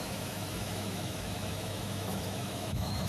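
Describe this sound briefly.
Henry cylinder vacuum cleaner running steadily, a low hum under rushing air.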